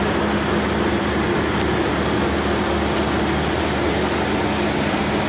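McLaren P1's twin-turbo V8 idling steadily, an even low rumble that neither rises nor falls.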